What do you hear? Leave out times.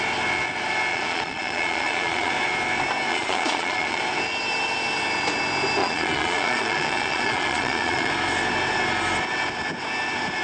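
Diesel engine of a TAFE tractor-mounted backhoe loader running steadily while the backhoe digs and lifts soil.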